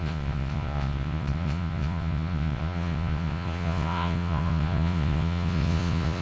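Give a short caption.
Road traffic: car and motorcycle engines running steadily.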